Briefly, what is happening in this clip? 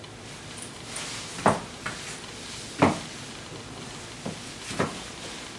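About five sharp, scattered taps of high-heeled booties stepping on a hard floor.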